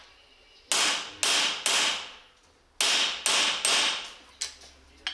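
Hammer blows on a bearing driver, seating a tapered roller bearing race into a Yamaha MT-07 steering head: two sets of three ringing metal strikes. The sound of the blows is a check that the race is properly seated.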